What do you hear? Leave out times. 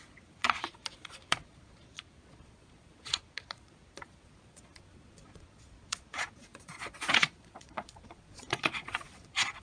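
A sheet of wrapping paper being folded by hand: soft rustles and fingers rubbing along the creases.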